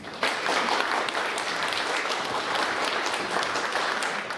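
Audience applauding, many hands clapping at once: it swells in about half a second in, holds steady, and starts to fade near the end.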